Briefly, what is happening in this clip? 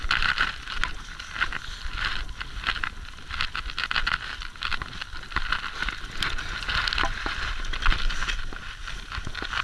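Mountain bike rolling over bumpy grass, heard from a camera mounted on its handlebars: a constant rattling and clattering with many irregular sharp clicks, over a low wind rumble.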